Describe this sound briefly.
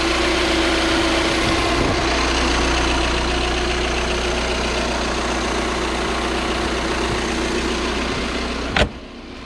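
Audi A6 2.0 TDI four-cylinder diesel engine idling steadily, with a constant low rumble.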